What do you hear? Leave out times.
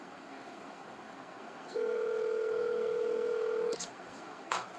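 Telephone ringback tone heard on a mobile phone held to the ear, the sign that the called phone is ringing and has not been answered.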